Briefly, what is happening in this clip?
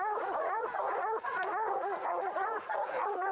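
A pack of bear hounds baying together at the foot of a tree, many short bawls overlapping with no break: the tree bark of hounds that have a bear treed.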